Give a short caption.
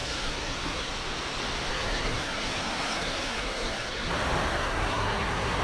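Rough surf and breaking waves making a steady wash of noise, with wind on the microphone.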